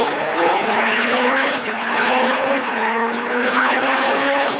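Rally car engine accelerating hard along the stage, its note climbing and dropping back at each upshift, about twice.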